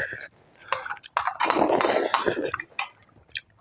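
Noodles being slurped from glass bowls, once briefly at the start and again for over a second in the middle, with light clinks of chopsticks and spoons against the glass.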